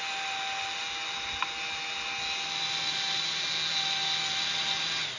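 Small electric cooling fan on an amplifier heat sink running steadily: a whir with a thin high whine, and a single click about one and a half seconds in.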